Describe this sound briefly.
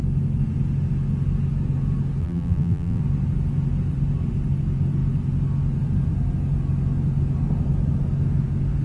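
An engine running steadily at idle: an even, unchanging low hum.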